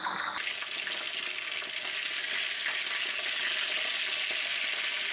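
Hot oil sizzling steadily around a whole milkfish deep-frying in a wok, turning to a brighter, hissier fry about half a second in.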